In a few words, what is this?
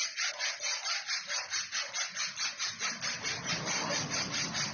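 robot motor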